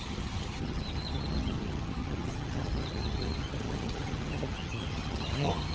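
Outdoor ambience: a steady low rumble with faint, short bird chirps now and then.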